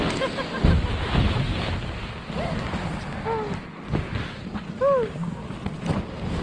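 Paraglider wing fabric rustling and flapping against the microphone as the collapsed wing covers the camera, loudest in the first two seconds. Several short vocal cries that rise and fall in pitch come through it, a person moaning after the landing went wrong.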